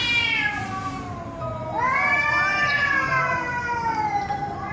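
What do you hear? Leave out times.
Angry cats yowling: several long drawn-out wails that rise and fall in pitch, the threat caterwaul of cats facing off.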